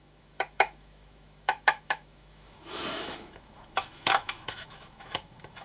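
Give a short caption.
Light clicks and taps of a glue bottle and small strong magnets being handled and pressed into holes in a 3D-printed plastic part.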